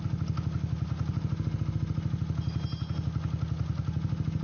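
Liquid-cooled, fuel-injected motorcycle engine idling steadily with an even, rapid pulsing beat.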